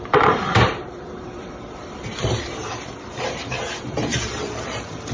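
Wooden spatula scraping and stirring onions in oil in a non-stick frying pan, in a few separate strokes. Two sharp knocks about half a second apart near the start are the loudest sounds.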